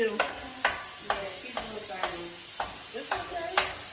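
Ground beef sizzling in a skillet while a spatula stirs it, scraping and knocking against the pan about twice a second.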